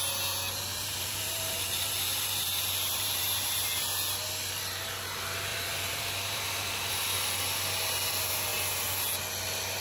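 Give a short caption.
Handheld power grinder gouging a groove along a crack in an Evinrude outboard's aluminum lower-unit gearcase, opening it up for welding.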